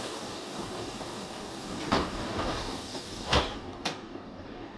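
Interior of a Breda-built Milan Metro M2 'Tradizionali' car: a steady hum with three sharp bangs about two, three and a half and four seconds in, the middle one the loudest.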